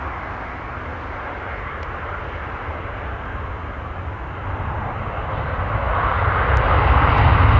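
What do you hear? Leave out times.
Briefly, the whine of an Embraer E175 regional jet's turbofans as it rolls along the runway.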